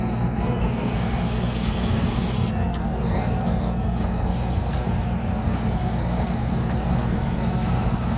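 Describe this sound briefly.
Airbrush hissing steadily as it sprays paint, over a steady low motor hum.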